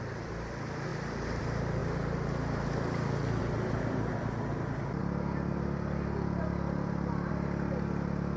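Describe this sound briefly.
Floodwater sloshing and splashing as a small car ploughs through a flooded street, its engine faintly running under the wash and growing louder.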